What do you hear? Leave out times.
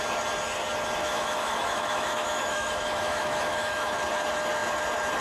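Electric heat gun running steadily: an even blowing hiss with a faint steady whine.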